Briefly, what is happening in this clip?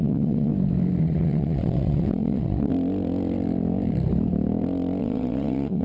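Motocross dirt bike engine heard from the rider's helmet camera during a race, its pitch rising and falling again and again as the rider throttles up and backs off through the track's turns and jumps.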